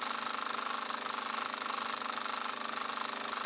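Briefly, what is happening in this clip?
Film projector mechanism running with a steady, rapid mechanical clatter and hiss, unchanging throughout.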